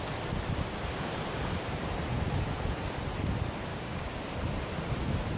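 Sea surf washing against rocks, a steady rushing noise, with wind buffeting the microphone in low gusts.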